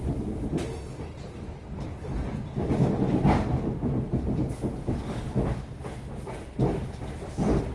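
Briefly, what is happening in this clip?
Suburban train heard from inside a carriage as it rolls out of a station: a steady running rumble, with stretches of loud wheel clatter where the wheels cross rail joints and points, and a few sharp knocks.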